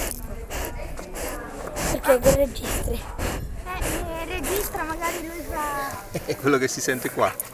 Cantina Aurora - Convivio 3 #foodgallery
#foodgallery
Apri bene la bocca - Convivio 3